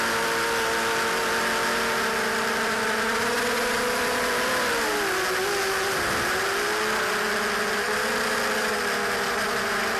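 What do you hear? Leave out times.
Quadcopter's four DYS 1806 2300kv brushless motors spinning Gemfan 5040 propellers, a buzzing whine of several tones that sags and climbs back with throttle changes several times.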